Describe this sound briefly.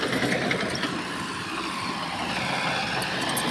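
Diesel engine of heavy earthmoving machinery running and working, its pitch rising and falling with the throttle, with occasional sharp clicks and clanks.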